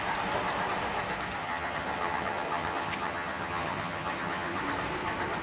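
HO-scale model freight train of hopper cars rolling along the track, a steady running noise of small wheels on rail, with one sharp click near the start.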